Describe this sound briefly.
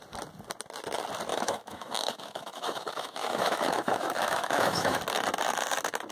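Clear plastic packaging crackling and crinkling as it is handled close to the microphone, an irregular run of crackles broken by a few short pauses.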